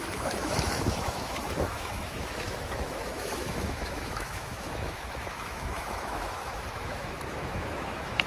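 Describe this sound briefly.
Sea swell washing and lapping against concrete breakwater blocks, with wind rumbling on the microphone.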